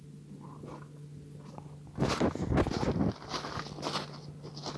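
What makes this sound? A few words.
handling noise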